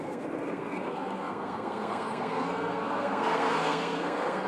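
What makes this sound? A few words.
car engine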